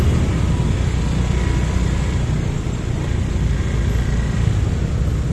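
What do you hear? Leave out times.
Steady low rumble of motorbike and car traffic, heard from a motorbike moving slowly through congested street traffic.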